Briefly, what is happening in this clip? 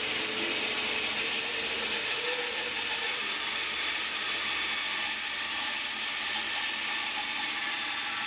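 Bandsaw resawing a glued-up pine block against the fence, the blade cutting through the wood with a steady hiss.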